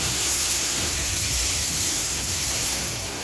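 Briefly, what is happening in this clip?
Water released through a dam's floodgate rushing and churning down a concrete spillway channel into a foaming basin: a steady, loud rush of white water.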